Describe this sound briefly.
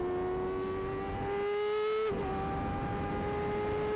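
Formula 1000 race car's 1000 cc motorcycle engine at high revs, heard from the open cockpit, pulling hard with its pitch rising steadily.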